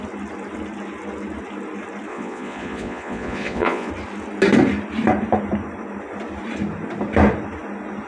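Cookware being handled: a handful of sharp clanks and knocks of a pan, its glass lid and utensils, the loudest about four and a half and seven seconds in, over a faint steady background.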